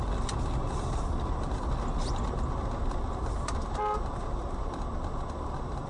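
Steady low rumble of a car's engine and road noise heard from inside the cabin, with one short car horn toot about three and a half seconds in.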